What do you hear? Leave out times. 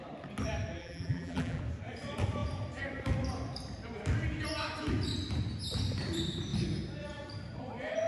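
Basketball bouncing on a hardwood gym floor during a pickup game, with sharp knocks of the ball scattered through, under players' indistinct voices calling out across the court.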